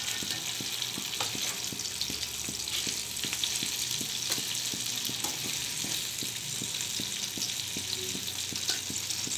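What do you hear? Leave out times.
Tofu cubes frying in hot oil in a wok, a steady sizzle, with a spatula stirring and scraping through them.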